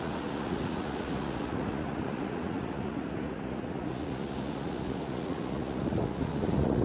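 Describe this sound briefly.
Waves breaking and washing up on a sandy beach, a steady rush of surf, with wind blowing on the microphone.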